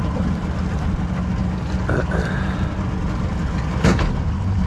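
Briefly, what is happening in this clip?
Boat motor idling with a steady low hum.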